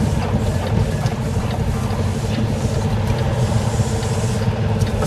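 Kenworth semi truck's diesel engine running steadily at low revs while the truck is manoeuvred at walking pace, heard from inside the cab.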